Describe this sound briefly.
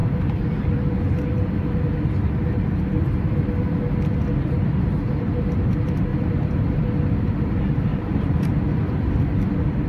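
Airbus A320 cabin noise during landing: a steady drone of the engines and airflow.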